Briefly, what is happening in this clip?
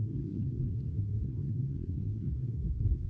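Steady low rumble inside a moving car's cabin: road and engine noise, even throughout.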